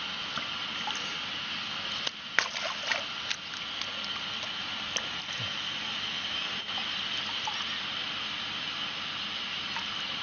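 Water splashing at the surface as hands and a large orange fish move in it, with a quick run of splashes about two and a half seconds in and a few single ones later, over a steady hiss.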